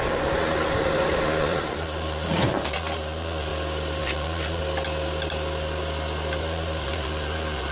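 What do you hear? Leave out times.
Steady electrical hum of an idling stick-welding machine, no arc struck.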